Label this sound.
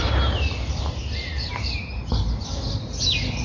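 bird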